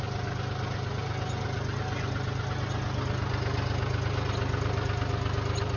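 Tractor's diesel engine running steadily, heard close from the driver's seat, a dense low rumble with fast even pulsing. The sound drops suddenly near the end.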